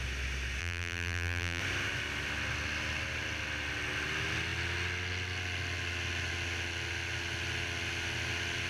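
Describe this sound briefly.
Parajet V3 paramotor's two-stroke engine and propeller running in flight under a hard stress-test workout.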